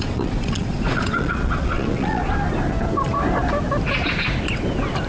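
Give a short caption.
Chickens clucking in short bouts in the background, with light clicks of chopsticks against china as food is tipped from a plate into a rice bowl.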